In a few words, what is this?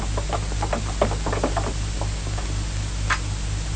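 footsteps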